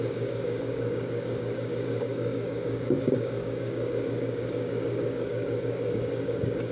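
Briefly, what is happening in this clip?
Steady low machine whir of a small motor running.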